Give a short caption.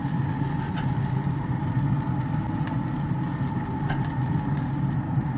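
Steady low hum of a running Traeger pellet grill's fan, with a few faint clicks of metal tongs as poppers are lifted off the grate.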